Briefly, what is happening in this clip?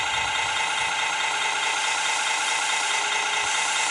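Radio-controlled model excavator working, its motor and drive giving a steady mechanical whine with a light rattle as it swings, digs mud and dumps into a model truck.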